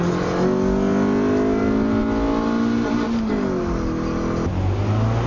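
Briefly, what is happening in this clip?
Honda Civic engine heard from inside the cabin, accelerating, its note climbing steadily.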